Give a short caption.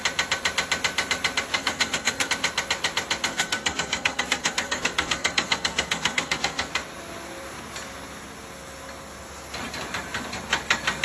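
Cat 395 excavator's big C18 diesel engine working under load.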